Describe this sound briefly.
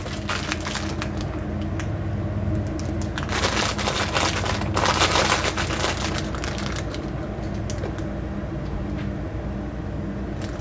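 Crinkling, rustling handling noises with light clicks from preparing the soup bowls and green onion, in three spells.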